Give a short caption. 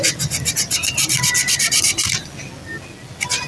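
Small blade scraping and shaving the freshly cut top of a dragon fruit stem in quick short strokes, leveling the cut surface of the rootstock for grafting. The sound is faint.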